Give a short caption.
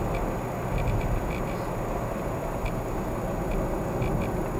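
Steady road noise of a car driving, heard inside the cabin: a continuous rumble of engine and tyres, with faint, irregular small clicks or rattles scattered through it.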